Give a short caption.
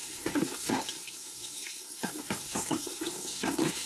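Tap water running onto a slab of pork belly in a dish in a stainless steel sink, with splashing and the wet slap and rub of hands washing the meat.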